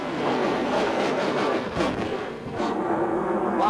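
A pack of unrestricted NASCAR stock cars passing at racing speed, many V8 engine notes overlapping, each falling in pitch as its car goes by. Near the end the engine sound settles into a steadier note.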